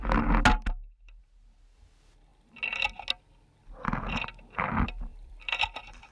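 Clinks and scrapes picked up by an underwater camera as gear knocks against the rocky seabed, in about six short bursts. A low hum underneath fades out about a second in.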